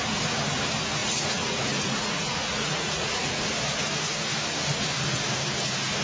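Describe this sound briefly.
Pork on a stick sizzling over an open campfire, a steady hiss of fat cooking with faint crackles from the fire.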